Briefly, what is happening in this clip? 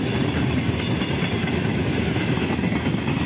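Freight train of covered hopper wagons rolling past close by.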